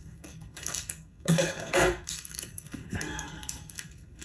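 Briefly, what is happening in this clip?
Scissors snipping through the taped knot of a cloth snake bag, with rustling and crinkling of the fabric and tape as the bag is handled and pulled open. There are a few sharp snips among the irregular rustles.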